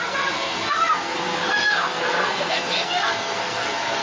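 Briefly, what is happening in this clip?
Electric air blower running steadily with a whining hum, blowing upward through a pipe to hold a ping-pong ball aloft in its airstream.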